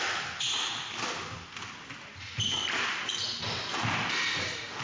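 Squash rally: the ball hit by rackets and smacking off the court walls in sharp, irregular impacts, with shoes squeaking briefly on the wooden floor.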